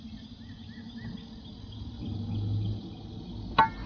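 Steady high insect chorus with a few short bird chirps in the first second or so, then a single sharp clink near the end, the loudest sound here.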